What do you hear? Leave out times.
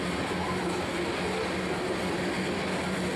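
Covered hopper cars of a freight train rolling past close by: a steady loud rumble of steel wheels on rail, with a constant low hum and a few brief high-pitched wheel squeals.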